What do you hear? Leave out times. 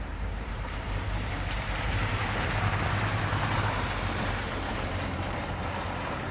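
A car passing on a wet road.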